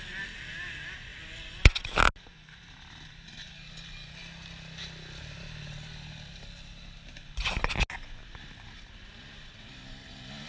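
Dirt bike engines running as riders pass along the trail, with two short loud bursts of noise about one and a half seconds in and about seven seconds in.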